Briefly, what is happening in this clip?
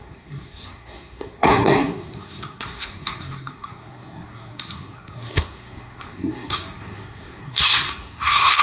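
Stainless steel murukku press being handled: a metal clink.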